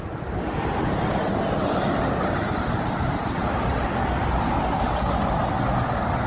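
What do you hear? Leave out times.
Traffic on a busy main road.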